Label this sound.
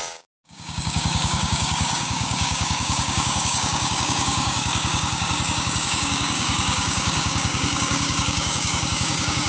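mower engine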